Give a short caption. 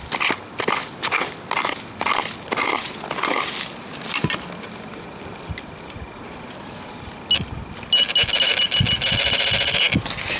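Metal detector signalling over buried metal.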